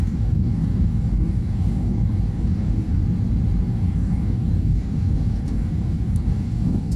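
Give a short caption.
Airliner cabin noise in flight: a steady low rumble of the aircraft's engines and the airflow, with a faint whine that slowly falls in pitch.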